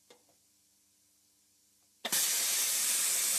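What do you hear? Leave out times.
Hypertherm Powermax 30 plasma cutter cutting a curve in sheet metal.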